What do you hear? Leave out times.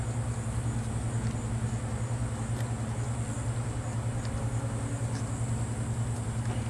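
Steady low mechanical hum, unchanging throughout.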